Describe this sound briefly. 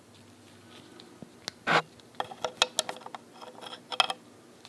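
Small metal clicks and clinks of Singer 15-91 sewing machine parts being handled and fitted by hand.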